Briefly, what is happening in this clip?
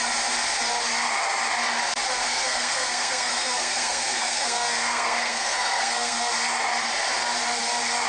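Okuma GENOS M560-V vertical machining centre, 15,000 rpm spindle, Z-level roughing hardened S7 tool steel at 56 Rc with an end mill. A loud, steady hissing rush comes from the cut and the nozzles.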